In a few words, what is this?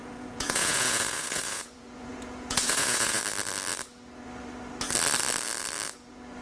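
welder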